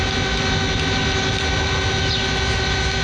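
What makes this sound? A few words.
fidget cube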